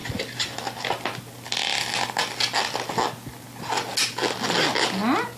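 Latex modelling balloon squeaking and rubbing in the hands as it is squeezed and twisted, the nose being pushed through a twisted loop, with scattered scratchy rubs and a sharp click about four seconds in.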